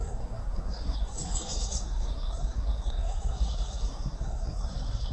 Berlin, NSG Bucher Forst - Bogensee, forest pond ambience
(remote microphone: AOM5024/ IQAudio/ RasPi Zero/ LTE modem)